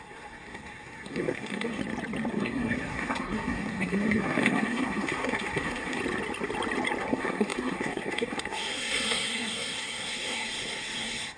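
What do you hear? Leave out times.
Scuba regulator exhaust bubbles heard underwater through a camera housing.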